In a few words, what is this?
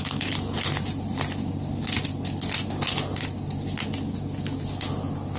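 paper packet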